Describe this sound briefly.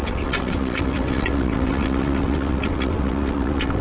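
Steady low engine hum heard inside a car's cabin.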